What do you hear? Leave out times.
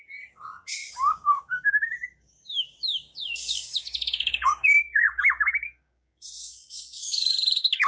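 White-rumped shama singing: a varied run of short whistled phrases and quick trills.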